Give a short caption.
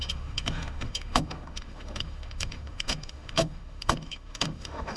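Tow chain being handled and hooked onto the winch cable: a string of sharp, irregular metallic clinks and rattles as the links knock together, over a steady low rumble.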